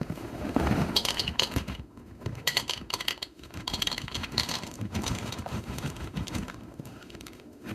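Trail mix (nuts, raisins and candy-coated chocolates) poured from a bag into clear plastic cups, the pieces rattling and clinking against the plastic in several pours, starting about half a second in.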